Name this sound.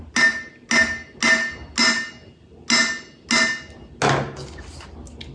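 tumbler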